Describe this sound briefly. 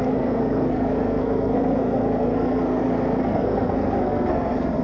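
Suzuki DR-Z400S single-cylinder four-stroke engine running while the bike is ridden.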